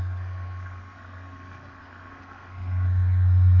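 Steady low electrical hum in the recording, sinking away about half a second in and swelling back up shortly before the end.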